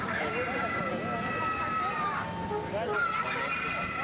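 Classic cars, among them a Ford Thunderbird, run slowly past with a low engine rumble under the chatter of a crowd. A steady high-pitched tone is held for about two seconds, stops, and starts again near the end.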